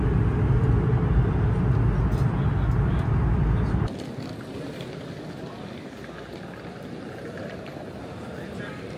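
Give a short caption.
Steady low drone of an airliner cabin in flight: engine and air-conditioning noise.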